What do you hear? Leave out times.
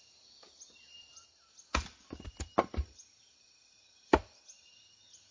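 A hatchet chopping into a wooden log round: sharp wooden strikes at irregular intervals, some in quick clusters of three or four.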